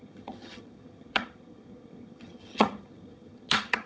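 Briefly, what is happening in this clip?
Chef's knife cutting raw butternut squash into batons and cubes on a plastic cutting board.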